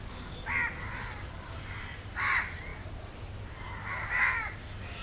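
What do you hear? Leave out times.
Birds calling over and over in short, harsh calls.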